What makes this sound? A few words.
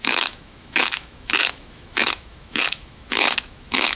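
chewing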